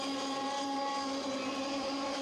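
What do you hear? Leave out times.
Several radio-controlled model racing boats running at full speed, their small motors making a steady high-pitched whine of several overlapping tones that drift slightly in pitch as the boats pass.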